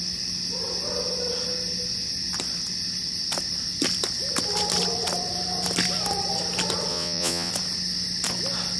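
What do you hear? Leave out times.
Night forest ambience fading up.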